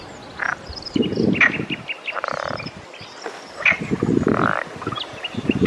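A chorus of Perez's frogs (Pelophylax perezi) croaking in bursts a couple of seconds apart, with some sharper, louder calls in between.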